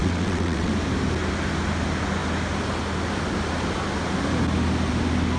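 Steady rush of wind and the cruise ship's churning wake, with a low, steady hum from the ship's engines underneath.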